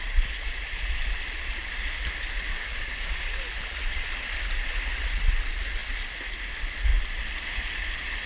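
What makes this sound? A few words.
river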